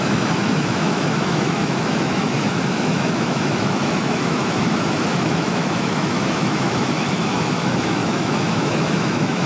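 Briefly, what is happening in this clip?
Steady rush of whitewater from tidal rapids, the water of a fast tidal current breaking over a standing wave.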